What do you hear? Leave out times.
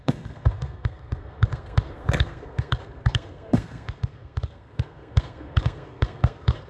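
Fireworks going off.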